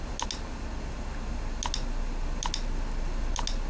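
A computer mouse button clicked four times at uneven intervals, each click a quick double tick of press and release, over a faint low hum.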